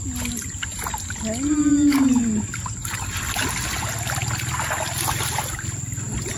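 Muddy pond water sloshing and splashing around people wading waist-deep while they handle a fishing net and pull a carp from it, with scattered small splashes and knocks. About two seconds in, a short vocal exclamation rises and falls in pitch.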